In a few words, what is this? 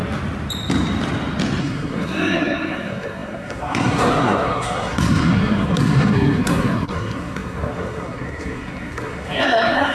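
basketball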